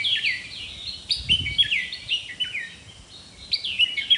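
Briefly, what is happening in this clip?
Songbirds chirping in the trees.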